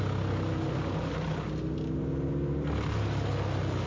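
Bandit wood chipper chewing up leafy brush fed in by an excavator grapple, a loud rushing, crackling shredding over the steady running of diesel engines. The chipping eases for about a second two seconds in, then picks up again as more branches are drawn in.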